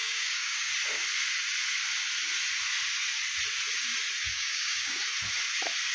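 Food frying in a pan: a steady, even sizzling hiss.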